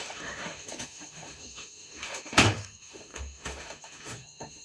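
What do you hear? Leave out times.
Box cutter scraping and slicing along the sealed tape of a cardboard box, with handling noises of the cardboard.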